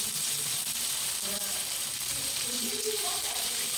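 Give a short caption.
Sizzling hiss from hot, fresh-baked buns on a metal baking tray as melted butter or oil is brushed over them.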